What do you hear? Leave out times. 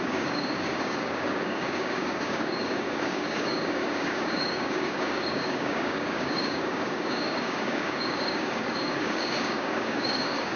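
Interior of an R160A subway car running at speed: a steady rumble and hiss of steel wheels on rail.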